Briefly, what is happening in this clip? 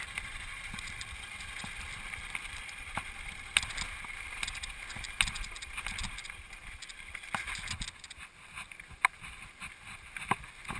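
Rocky Mountain Flatline downhill mountain bike rolling fast down a gravel road: a low rumble of tyres on loose gravel and wind on the camera microphone, with frequent sharp clicks and knocks as the bike rattles over stones.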